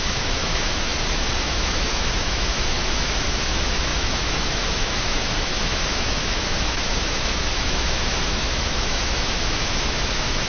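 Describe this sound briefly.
Loud, steady static hiss from a nest cam's audio feed, an even noise across all pitches with no bird calls heard through it.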